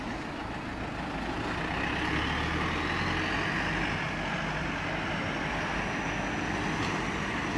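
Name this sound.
truck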